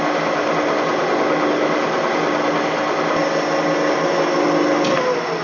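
Homemade tangential-insert face mill taking a 0.2 mm facing cut in steel on a milling machine: a steady spindle-and-cut hum with very little cutter noise. Almost five seconds in there is a click, and the spindle's pitch falls as it winds down.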